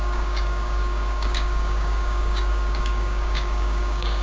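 Computer mouse clicks, single and scattered at uneven intervals, with one quick double click about one and a half seconds in, over a steady background electrical hum.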